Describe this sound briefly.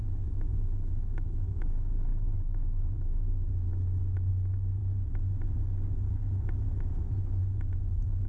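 Car driving slowly: a steady low engine and road rumble with scattered small clicks and knocks.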